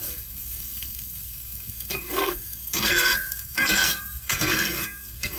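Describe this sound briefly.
A spatula scraping and stirring browned vegetables out of a hot skillet into a bowl, in bursts of repeated strokes over a steady sizzle of the fat still frying in the pan.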